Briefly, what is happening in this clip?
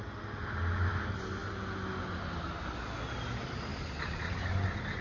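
Heavy trucks driving past one after another in a convoy, their diesel engines running, the pitch falling as each one goes by.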